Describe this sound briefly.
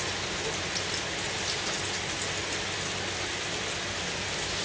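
Almond-flour-battered chicken breast deep-frying in a skillet of hot oil: a steady sizzle with many small pops.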